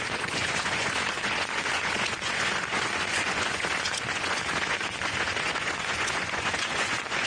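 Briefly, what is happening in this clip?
Steady, dense patter of many small ticks over an even hiss, unbroken throughout.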